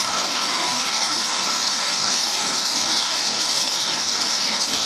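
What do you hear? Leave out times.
Tractor engine running with the steady noise of a tractor-drawn harvester working: the lifting share churning through soil and stones and the chain elevator carrying the load.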